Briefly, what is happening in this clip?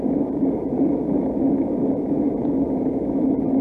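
Steady, muffled rush of wind and road noise from riding a bicycle.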